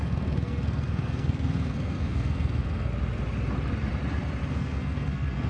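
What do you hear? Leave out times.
Doosan DX55 mini excavator's diesel engine running steadily while the machine swings and works its bucket.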